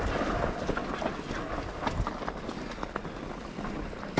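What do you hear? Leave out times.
Mountain bike rolling fast over a stony dirt trail: tyres crunching on gravel, with many small clicks and rattles from loose stones and the bike.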